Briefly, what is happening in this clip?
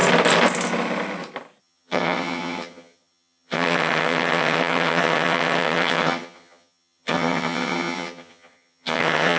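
Replacement washing-machine drain pump, a small Askoll-type synchronous-motor pump, running dry on the bench with a buzzing hum.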